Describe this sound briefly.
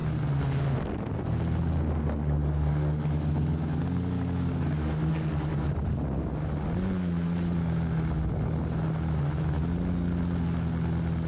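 ArduCopter multirotor drone's electric motors and propellers humming steadily, heard from a camera on board.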